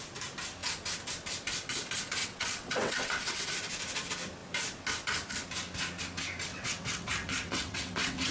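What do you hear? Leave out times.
Paintbrush strokes working thick rubberized roof sealer over a 3D-printed ABS plastic shell.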